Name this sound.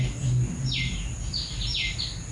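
bird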